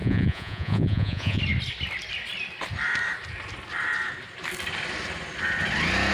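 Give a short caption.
Outdoor ambience.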